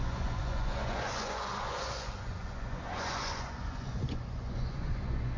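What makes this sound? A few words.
car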